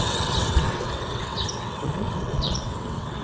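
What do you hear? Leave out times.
A 16 mm scale garden-railway model train running along the track.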